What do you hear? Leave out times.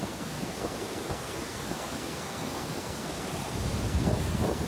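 Violent storm wind with driving rain, the gusts buffeting the microphone with a low rumble.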